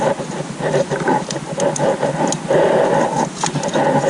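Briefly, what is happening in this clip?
Hands wrapping harness tape around a bundle of wires and handling plastic connectors.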